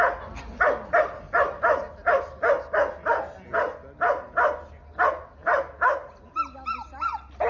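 Belgian Malinois police dog barking in a fast, even series of about three barks a second, guard-barking at a man who approaches the bag it is guarding.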